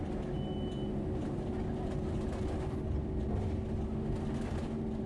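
Scania N230UD double-decker bus's five-cylinder diesel engine and ZF Ecomat gearbox running hard, heard from inside the bus, with a steady whine over the engine's rumble. A short high beep sounds once, about two-thirds of half a second in.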